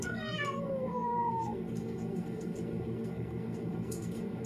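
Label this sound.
cat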